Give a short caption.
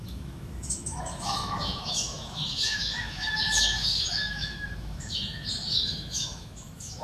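Roosters crowing several times.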